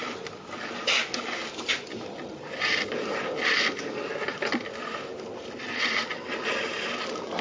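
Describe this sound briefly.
Sewer inspection camera's push cable being worked back and forth against a blockage in the line.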